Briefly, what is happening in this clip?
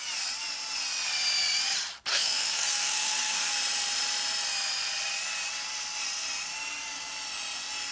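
Cordless drill spinning a foam polishing pad to polish a plastic headlight lens, its motor giving a steady whine.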